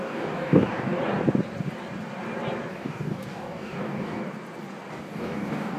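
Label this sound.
horse hooves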